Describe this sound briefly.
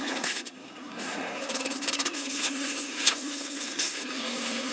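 Hand work on a wooden shadow box frame.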